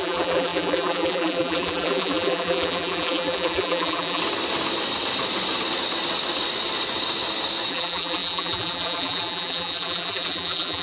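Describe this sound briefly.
Electric drive motor and driveshaft of a van converted to electric, spinning up in torque mode.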